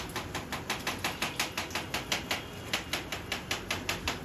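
A kitchen knife chopping vegetables rapidly on a plastic cutting board: quick, even knocks, about six a second.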